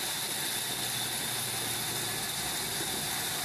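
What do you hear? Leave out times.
Vertical band sawmill running, its blade ripping lengthwise through a long squared timber beam.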